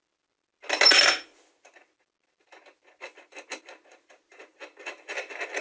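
A steel washer drops down a threaded rod onto plywood with a sharp metallic clink and a brief ring about a second in. Then comes a run of light metallic clicks as a hex nut is spun down the rod's threads by hand.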